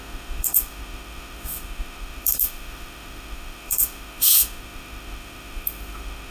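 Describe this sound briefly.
Computer mouse clicking.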